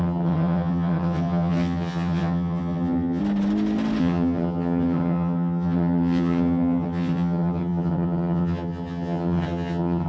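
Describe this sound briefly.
Rally car engine heard from inside the cabin, revving hard up and down through the gears with sharp drops at each shift, over a steady rumble of tyres on gravel and frequent knocks and clicks from the rough stage surface.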